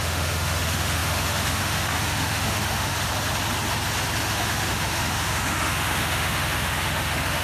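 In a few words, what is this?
boat engine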